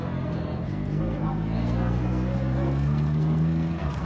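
A vehicle engine running, its pitch rising slowly and getting louder as it speeds up, over crowd chatter.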